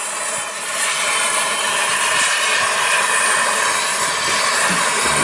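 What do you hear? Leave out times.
Gas torch burning with a steady hissing rush.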